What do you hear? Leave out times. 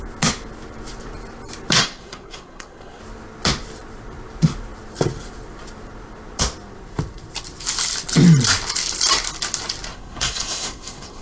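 Hockey trading cards handled on a tabletop: a series of sharp clicks and taps as cards and a plastic top-loader are set down and flipped.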